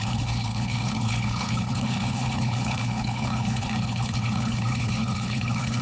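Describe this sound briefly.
Zenvo supercar's V8 idling steadily.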